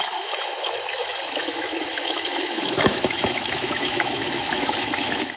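Water pouring and splashing over gravel in a gem-mining sluice, a steady rushing that grows fuller about halfway through and cuts off suddenly near the end.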